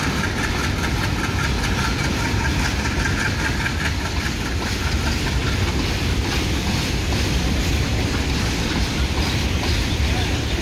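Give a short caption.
Alco diesel locomotive's engine running as it hauls a loaded covered-wagon freight train past, with the rumble and clatter of the wagons' wheels on the rails.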